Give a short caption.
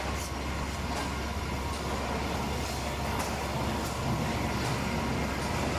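CHANG-I veneer core builder line running: a steady mechanical rumble over a constant low hum, with a few sharp clacks.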